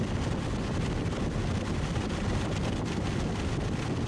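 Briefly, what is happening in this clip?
Steady rushing wind and road noise of a car driving at speed.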